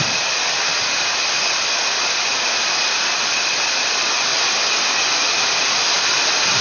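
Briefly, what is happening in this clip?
Outdoor ambience.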